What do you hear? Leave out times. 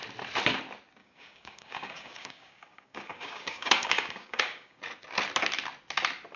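Crinkling and rustling of a fuse-bead kit's plastic packaging as it is opened and handled, in irregular bursts, with loose plastic beads shifting and clicking.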